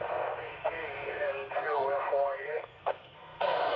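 A voice received over a handheld FM radio through the ISS repeater: thin, narrow-band speech over hiss. It drops out briefly about two and a half seconds in, then the hiss comes back louder near the end.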